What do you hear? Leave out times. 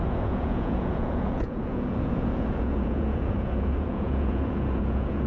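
Steady engine and road noise of a vehicle moving through a long road tunnel, with wind rumbling on the microphone.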